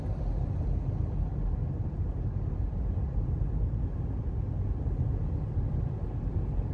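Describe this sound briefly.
A car driving at steady cruising speed, heard from inside the cabin: a steady low rumble of tyre and engine noise.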